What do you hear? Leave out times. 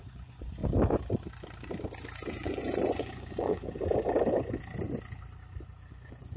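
Swaraj 735 FE tractor's three-cylinder diesel engine running under load as it pulls a tine cultivator through dry soil: a steady low rumble with a few louder surges.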